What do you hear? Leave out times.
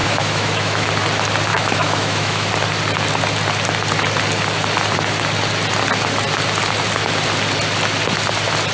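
Light rain pattering, with scattered drops ticking irregularly close to the microphone over a faint steady low hum.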